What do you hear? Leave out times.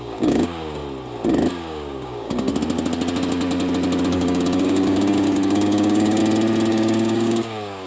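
1996 Yamaha YZ125's single-cylinder two-stroke engine, fitted with a DLR silencer, running just after a cold start.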